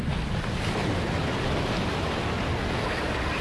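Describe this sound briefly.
Surf washing and sloshing against the boulders of a rock breakwall, under a heavy low rumble of wind buffeting the microphone.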